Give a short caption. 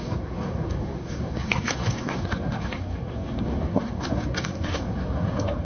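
Guinea pig eating, crunching its food in bursts of small crisp clicks.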